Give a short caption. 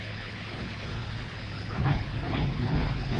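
Steam train drawing nearer, its rumble growing steadily louder.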